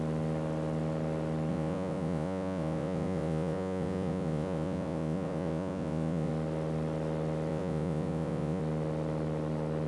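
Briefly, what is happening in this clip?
Light aircraft's piston engine and propeller running steadily in cruise flight, heard from aboard the plane.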